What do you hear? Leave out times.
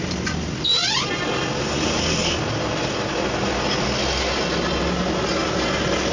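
Metal lathe running with a motorcycle wheel hub spinning in it, the cutting tool turning the hub's metal.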